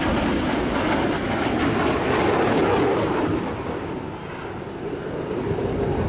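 Fighter jet's engines running loud in a low pass overhead, easing off a little past the middle and swelling again near the end. A deep boom from the ground pyrotechnics of the simulated bomb drop comes right at the start.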